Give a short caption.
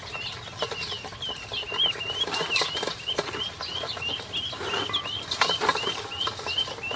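A group of ducklings peeping nonstop in quick, high chirps while pecking feed in a stainless steel bowl, with beaks and feet tapping and scraping on the metal.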